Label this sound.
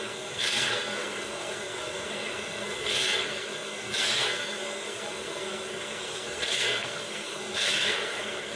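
steam exhaust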